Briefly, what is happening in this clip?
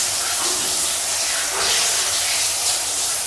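Shower running: water spraying steadily, a constant hiss with small irregular splashy flickers.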